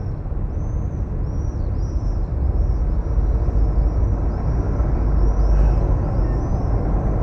Porto, Rua da Conceiçào
from the hotels window
Oporto, Portugal, 28 July 2010